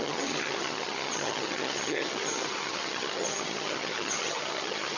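Outdoor forest ambience: a steady hiss with a short, high chirp from a small creature repeating about once or twice a second, and faint low calls underneath.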